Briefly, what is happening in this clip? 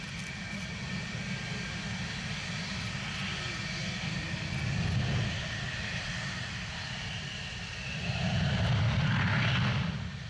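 Dassault Rafale M fighters taxiing, their twin Snecma M88 turbofans running at low power: a steady low rumble with a thin high whine.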